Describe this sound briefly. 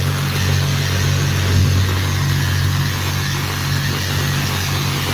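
Handheld electric polisher running steadily with an 800-grit pad, wet-polishing a scratch out of a vanity top: a steady motor hum with a hiss above it.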